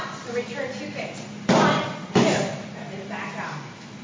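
Two sharp smacks of strikes landing on a Muay Thai kick pad, about two-thirds of a second apart, midway through.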